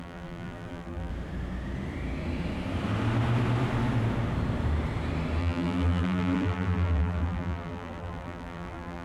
Revontuli parking garage, Rovaniemi, Finland - Vehicles driving inside a parking garage
Late at night, some vehicles are running up and down the parking garage, revving their engines. Zoom H5 with default X/Y capsule.